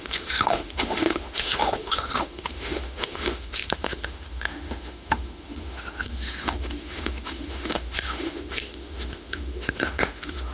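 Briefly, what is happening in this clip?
Close-miked crunching and chewing of shards of a fired clay pot, with sharp irregular cracks as the pieces break between the teeth.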